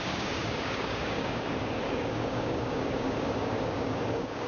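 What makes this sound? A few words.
bullet train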